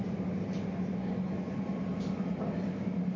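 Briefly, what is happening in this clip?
Inside a TfL Rail Class 345 electric train running at speed: steady rumble of wheels on track with a low electric hum from the traction equipment and a few faint clicks over rail joints.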